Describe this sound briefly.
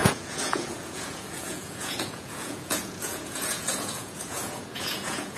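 Light rustling and soft knocks from a plastic fashion doll being handled, with a few sharper taps.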